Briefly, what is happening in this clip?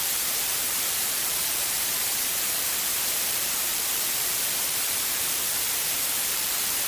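Steady white noise: an even, unchanging hiss, strongest in the high frequencies.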